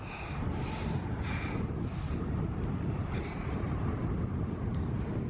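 Wind rushing over the microphone of a moving bicycle rider: a loud, steady low rumble.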